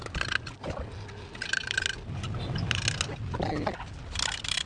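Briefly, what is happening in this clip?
Bricklaying work: a steel trowel scraping and tapping mortar, and hollow clay bricks knocking and clicking as they are set into place, in several short bursts over a low background rumble.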